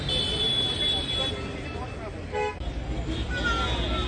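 Busy city road traffic, with engines rumbling low throughout. A short vehicle horn toot comes about two and a half seconds in. A high-pitched steady tone lasts about a second near the start.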